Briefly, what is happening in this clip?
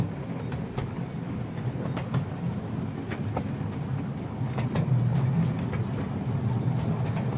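A 7¼-inch gauge miniature railway train running along its track: a steady low rumble of the wheels and carriages, with irregular sharp clicks and clacks.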